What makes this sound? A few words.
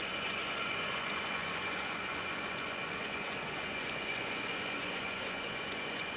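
model train sound decoder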